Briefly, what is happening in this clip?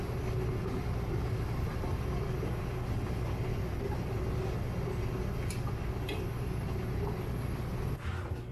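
Steady low hum and hiss from a stainless steamer pot working on the stove, with a few light clicks of chopsticks against the metal steamer basket and plate as steamed vegetables are lifted out.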